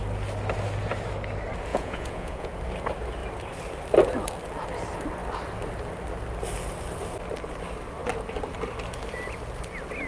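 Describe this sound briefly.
A few sharp clinks and knocks of a metal baking tray and utensils being handled over a quiet outdoor background.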